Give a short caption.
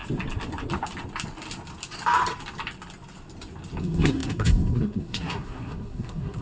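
Steady rain with scattered sharp clicks and taps of steel utensils.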